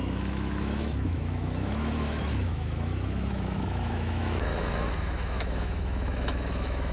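ATV engines running at low trail speed, the engine note wavering slightly up and down with the throttle. The sound changes abruptly about four and a half seconds in.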